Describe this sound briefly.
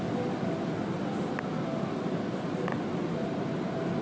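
Car wash air dryers blowing steadily, heard from inside the car, with a few short clicks now and then.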